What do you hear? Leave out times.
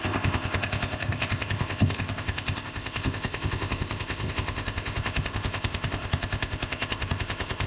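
Walking tractor's single-cylinder diesel engine running through a long straight open exhaust pipe while pulling through the field: a loud, rapid, steady exhaust beat with scattered sharp cracks.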